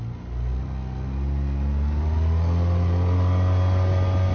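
Outboard motor driving a small aluminum fishing boat, speeding up over the first two to three seconds and then holding steady at running speed.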